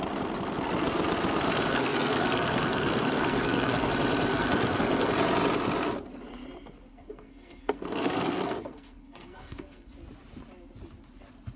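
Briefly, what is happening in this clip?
Domestic sewing machine free-motion quilting with a darning foot and dropped feed dogs.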